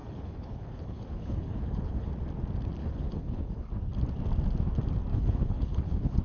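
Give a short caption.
Wind buffeting the microphone of a camera riding under a high-altitude balloon in flight.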